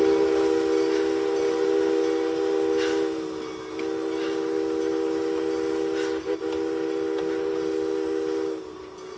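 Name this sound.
steam whistle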